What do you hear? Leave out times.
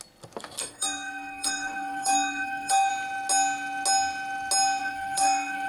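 Volta minute repeater wristwatch, a recased pocket-watch movement with a silent regulator, chiming on its gong.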